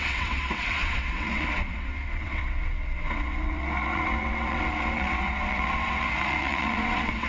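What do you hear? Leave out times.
Race car engine heard onboard, accelerating hard through the gears: each pull rises in pitch and drops back at the upshift.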